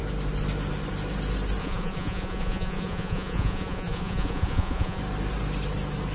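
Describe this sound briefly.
Thinning scissors snipping through a Pomeranian's fur, a fast run of small metallic clicks broken by a few short pauses, over a steady low hum.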